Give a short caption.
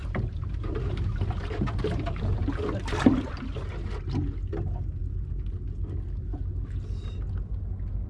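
Water splashing, trickling and dripping as a wet nylon fishing net is hauled over the side of a small boat, with knocks against the hull.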